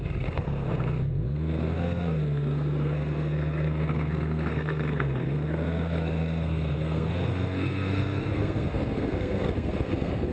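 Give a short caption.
Snowmobile engine running under way, its pitch dipping and climbing back several times as the throttle is eased off and opened again.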